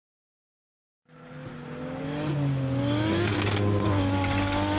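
After a second of silence, the engine of a Nissan 200SX S14 drift car fades in and grows louder. Its pitch climbs steadily as the car accelerates through a drift, with tyre noise starting to build near the end.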